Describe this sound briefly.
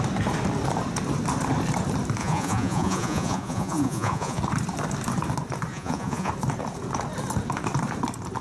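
Racehorses' hooves clip-clopping at a walk on a paved path, many steps one after another, with people talking in the background.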